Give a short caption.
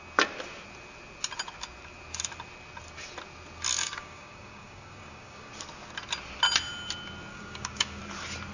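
Ratchet wrench and socket tightening water pump bolts: scattered, irregular sharp metal clicks and clinks.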